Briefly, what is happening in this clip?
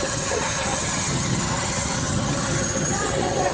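Loud steady hiss, like rushing air, with one steady high tone running through it.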